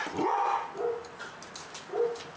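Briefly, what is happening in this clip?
Airedale Terriers barking and yipping excitedly while they wait to be fed.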